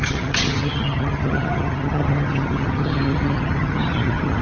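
Steady low outdoor rumble, with a couple of sharp clicks in the first second and a few faint short sounds over it.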